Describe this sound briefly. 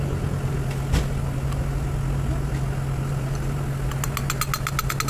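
Steady low engine hum running throughout.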